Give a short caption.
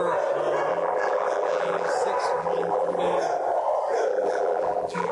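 Many dogs barking at once in shelter kennels, a continuous loud din of overlapping barks.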